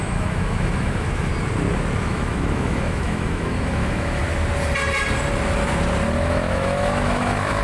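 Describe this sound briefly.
Busy city road traffic: vehicle engines running and horns honking.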